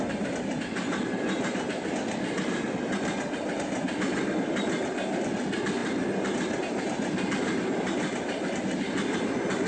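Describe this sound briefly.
Passenger coaches of a long-distance train rolling past behind a ChS7 electric locomotive, the wheels clicking over the rails in a steady clickety-clack.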